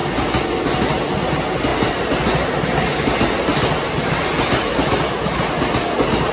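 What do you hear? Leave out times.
JR E233-series electric train pulling out of a station.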